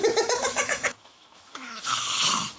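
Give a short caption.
Small terrier growling in a clothes dryer as a hand reaches in to take out the laundry, the growl coming in rapid pulses. After a brief break, two short rising yelps.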